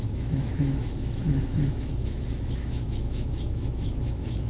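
Fingers kneading and rubbing the skin and muscle at the base of the skull in a deep tissue neck massage: soft, faint scratchy rubbing, heard over a steady low room hum and a brief low murmur of voices in the first couple of seconds.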